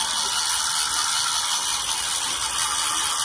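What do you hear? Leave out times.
A child's battery-powered electric toothbrush, switched on suddenly and buzzing steadily while brushing teeth.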